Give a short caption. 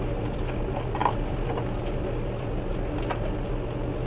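Basset hound puppies eating together from one dish on a tile floor: scattered small clicks and crunches over a steady low hum.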